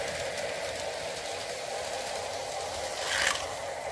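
Toy-scale motors running together: an O gauge Lionel train rolling on three-rail tube track and 1:43 Carrera Go slot cars, making a steady whirring hum. A slot car whooshes past close by about three seconds in.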